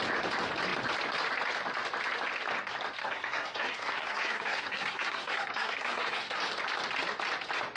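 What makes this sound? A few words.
audience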